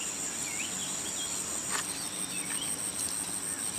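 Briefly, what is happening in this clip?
Insects trilling steadily at a high pitch, with short bird chirps scattered throughout and a few sharp clicks.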